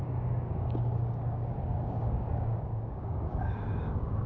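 Steady road traffic noise, strongest in the low end, with no break or change.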